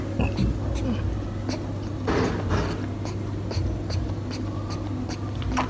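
Baby monkey suckling from a milk bottle: faint, irregular sucking clicks, with two brief louder breathy or rustling sounds a little after two seconds in and another near the end.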